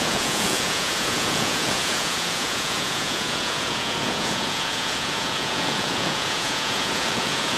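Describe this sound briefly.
Wind rushing over a Bixler 3 RC plane's onboard camera in flight, with the whine of its electric pusher motor wavering in pitch.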